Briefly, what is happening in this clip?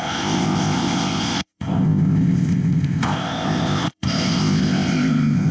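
Jeep Wrangler Rubicon winching itself out of deep mud: its engine and winch running under load as a steady mechanical drone.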